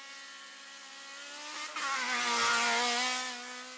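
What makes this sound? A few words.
rally car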